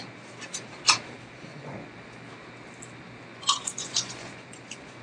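Crispy fried chicken wings being bitten and chewed: scattered crunches, with a quick run of several crunches about three and a half seconds in.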